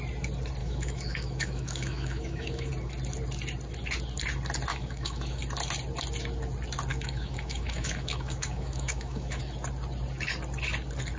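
Cats eating wet food from a plate: soft, irregular chewing and smacking clicks, over a steady low hum.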